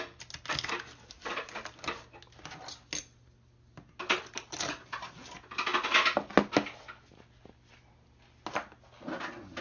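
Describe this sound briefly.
A knife cutting and scraping through the tape and cardboard of a box in irregular strokes, mixed with knocks and rustles as the box is handled.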